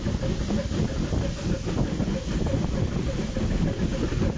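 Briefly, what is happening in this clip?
Passenger train hauled by a pair of steam tank locomotives, heard from an open carriage window as it climbs: a steady rumble of the carriage on the rails under a loud rush of steam hiss and passing air.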